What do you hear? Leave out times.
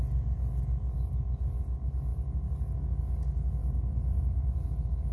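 Steady low rumble that wavers slightly in loudness, with a faint hum of a few steady tones above it.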